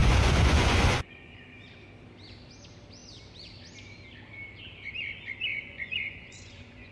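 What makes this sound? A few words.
rain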